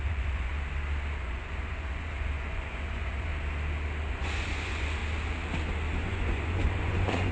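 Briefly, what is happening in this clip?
PESA SA103 diesel railbus departing: its diesel engine runs with a deep low drone as it pulls away.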